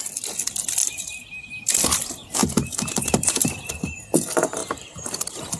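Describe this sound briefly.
A hooked white bass thrashing and splashing at the surface as it is reeled in and landed, with reel and handling knocks.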